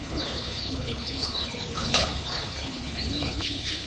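Small birds chirping repeatedly, short high falling chirps several times a second, over a low steady rumble.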